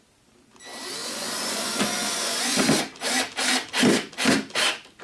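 Cordless drill with a long driver bit driving a pocket-hole screw through a wooden cleat into the cabinet. It runs steadily for about two seconds, a little louder as the screw bites, then gives a quick series of short trigger bursts to seat the screw.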